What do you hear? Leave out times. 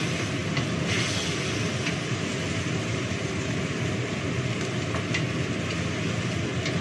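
Pork steaks frying in a pan, a steady noise throughout, while a spatula stirs them and clinks now and then against the metal pan.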